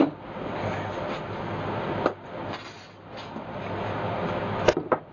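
A few sharp knocks of chipboard pieces and a steel ruler being set down and handled on a workbench, the loudest two close together near the end, over a steady background hiss.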